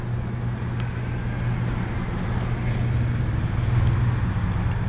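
A steady low machine hum under an even background noise, with a faint click about half a second in.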